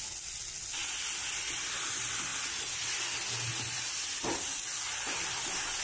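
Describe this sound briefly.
Bombay duck pieces sizzling in hot oil in a wok.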